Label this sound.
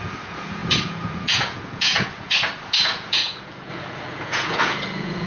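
knocks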